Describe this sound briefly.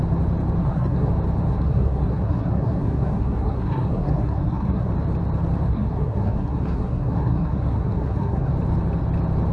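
Semi-truck cruising at highway speed, heard from inside the cab: a steady low drone of diesel engine and road noise that holds even without change.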